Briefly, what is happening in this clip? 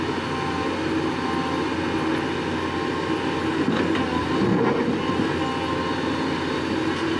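Doosan DX225LCA crawler excavator running steadily as it digs, its diesel engine and hydraulics giving a constant drone.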